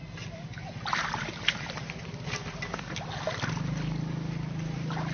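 Splashing and rustling in shallow water and wet weeds as an eel is pulled out by hand, with scattered short clicks and splashes in the first half. A steady low drone runs underneath and grows stronger a little over halfway through.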